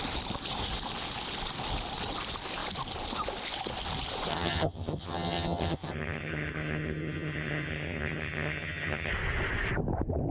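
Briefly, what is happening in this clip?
Rushing whitewater and wind buffeting the camera's microphone as a surfer moves through broken surf.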